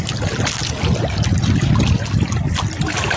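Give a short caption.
Wind buffeting the microphone over sea water lapping and slapping against a small boat's hull, with a few sharp slaps scattered through.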